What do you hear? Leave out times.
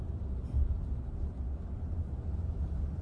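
Steady low rumble of road and engine noise inside a moving car's cabin, with a couple of faint clicks.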